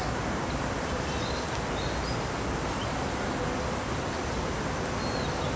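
Outdoor ambience: a steady low rumble and hiss with a few faint, short high bird chirps scattered through it.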